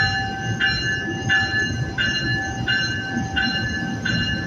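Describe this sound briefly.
NJ Transit multilevel commuter train at a station platform.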